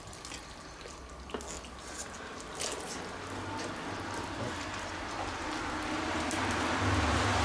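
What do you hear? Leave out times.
Kidney beans being tipped and scraped from a stainless steel bowl into thick, simmering chili in a cast-iron Dutch oven, with clinks of metal on the bowl, and a wooden spoon stirring the wet mixture.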